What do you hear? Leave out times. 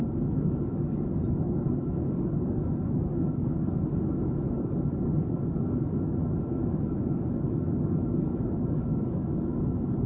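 Steady cabin noise inside a Boeing 737-700 airliner on descent: a deep, even drone of its CFM56 jet engines and the air rushing past the fuselage, with a thin steady whine above it.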